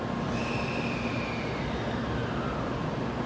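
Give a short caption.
N700-series Shinkansen train starting to pull out slowly from the platform, a steady hum and rumble of the train.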